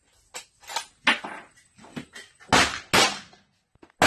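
Pistol shots on a shooting range: several fainter shots in the first half, then three loud ones, two of them about half a second apart and a third about a second later.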